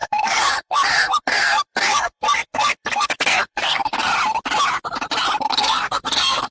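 White-breasted waterhen (ruak-ruak) calling: loud, harsh, croaking calls repeated in quick succession, broken by short, abrupt silent gaps about twice a second. A recorded lure call for trapping waterhens.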